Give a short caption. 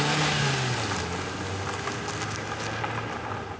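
A car accelerating away: it starts loud and suddenly.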